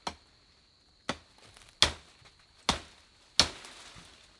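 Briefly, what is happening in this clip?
Blade chopping into jungle plant stems: a long, irregular series of sharp strikes, with stretches of leaves and stems rustling between them.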